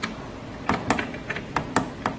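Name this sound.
dishwasher buttons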